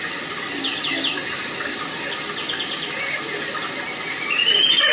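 Steady rain falling and running off, with faint chirps about a second in and a brief high-pitched call near the end.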